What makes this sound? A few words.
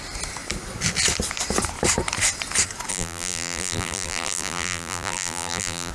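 wire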